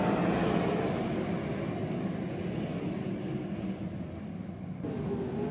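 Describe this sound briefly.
Sprint cars racing around a dirt oval, their engines revving up and easing off as they pass.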